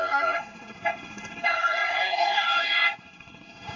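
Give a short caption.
Miniature railway locomotive running along the track, its running noise and low hum growing louder as it approaches and fading as it moves away.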